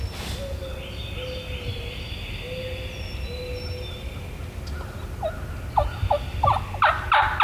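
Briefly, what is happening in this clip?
Wild turkey gobbler gobbling at close range.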